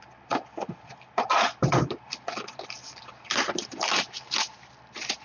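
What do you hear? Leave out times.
Foil trading-card pack wrappers crinkling and tearing as packs are opened and the cards handled: a long run of sharp, irregular crackles and rustles, over a faint steady hum.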